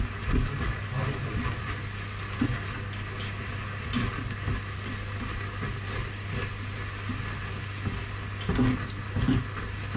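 Chopped onion, celery, mushrooms and grated carrot sizzling faintly as they fry in an Instant Pot's stainless steel inner pot on its sauté setting. A silicone spatula stirs them, knocking and scraping against the pot a few times near the start and most loudly about eight and a half seconds in.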